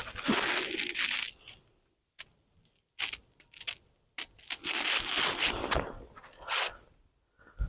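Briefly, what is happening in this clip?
Handling noise as a camera is picked up, moved and set back down on dry pine needles.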